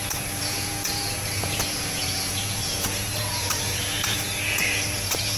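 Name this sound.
digging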